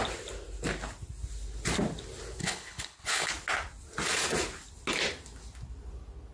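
Footsteps crunching over rubble and plaster debris on a derelict floor: a string of irregular crunches and scuffs, the loudest in the middle, stopping about three-quarters of the way through.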